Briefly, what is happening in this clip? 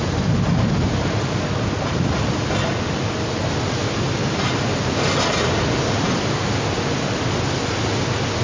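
Wind buffeting the microphone over the rush of water on the deck of a lake passenger boat under way, with a strong low rumble.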